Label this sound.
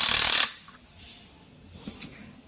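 power tool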